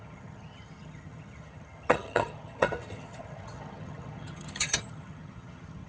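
Stainless steel canteen cup and metal plate clinking together as noodles are tipped out and plated: three sharp metal-on-metal clinks a little past one and a half seconds in, then another quick pair about four and a half seconds in. A steady low rumble of wind on the microphone runs underneath.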